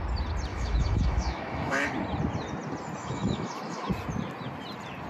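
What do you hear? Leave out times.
A brood of mallard ducklings peeping, many short high chirps overlapping.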